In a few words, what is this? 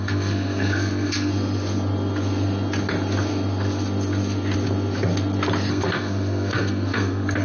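baking tray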